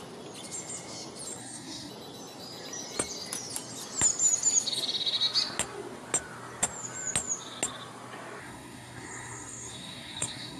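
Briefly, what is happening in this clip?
Birds chirping in the background, with irregular sharp taps and clicks from hand work with leather and tools at a workbench.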